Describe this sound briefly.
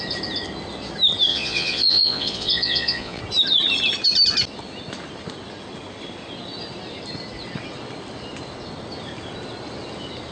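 Wild birds singing.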